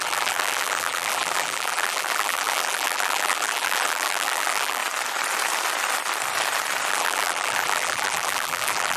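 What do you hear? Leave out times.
Steady rain, a dense, even patter and hiss.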